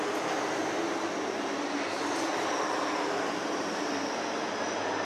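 A pack of LMV8 stock cars' V8 engines at racing speed around the oval, a steady, loud drone of many engines together.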